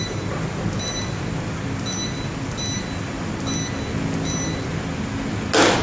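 An LED ceiling fan light's receiver beeping once for each remote-control button press, six short high beeps in all, over the steady whoosh of the fan running. A sharp knock comes right at the end.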